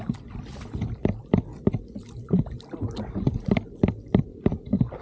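Oars working in their oarlocks as a duck punt is rowed: a run of sharp, uneven knocks, some in quick pairs, with the blades dipping into the water on each stroke.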